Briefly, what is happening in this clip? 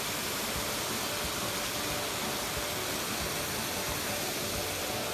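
Steady rush of a shallow, rocky creek running over stones.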